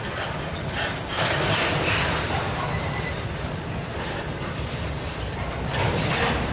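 Empty intermodal well cars of a freight train rolling past: a steady rumble of steel wheels on rail with rattling and clanking from the empty cars, louder about one and a half seconds in and again about six seconds in, with a brief high squeak near the end.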